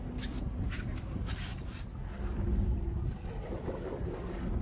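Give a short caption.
A boat's engine running with a steady low rumble, with wind buffeting the microphone.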